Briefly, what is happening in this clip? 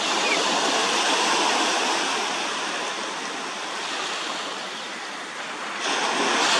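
Sea surf: small waves breaking and washing up onto a sandy beach, the noise swelling and easing in long surges.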